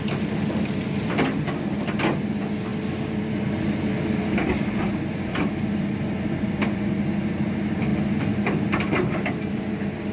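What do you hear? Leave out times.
Diesel engine of a Hitachi amphibious excavator running steadily while it digs, with scattered sharp knocks and clanks from the machine at work.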